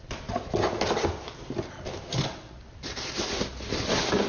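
Packaging handled by hand: a foam insert scraped and knocked against cardboard, with a few light knocks, then white wrapping rustled and crinkled from about three seconds in.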